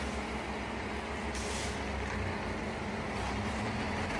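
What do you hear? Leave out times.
Scania K360 coach's rear-mounted diesel engine running at low speed while the bus manoeuvres, a steady low drone.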